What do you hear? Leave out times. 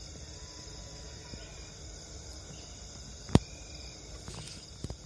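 Steady high-pitched chorus of crickets and other night insects, with a few faint short chirps.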